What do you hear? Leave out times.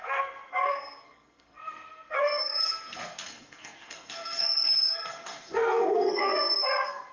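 A dog barking, yipping and whining in a long run of short calls, with high whining cries among them.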